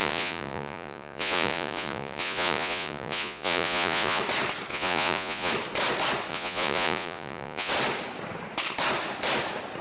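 A barrage of fireworks going off inside a gutted microwave oven: a rapid, irregular string of sharp bangs and crackling, several a second, with no let-up.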